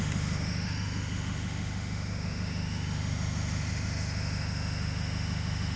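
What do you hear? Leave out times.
Nissan Navara idling steadily through its new full exhaust, which has no resonator.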